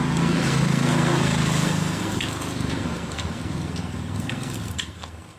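A motor vehicle passing by: a low engine hum with road hiss swells about a second in, then fades away over the next few seconds. A few faint clicks sound as it dies away.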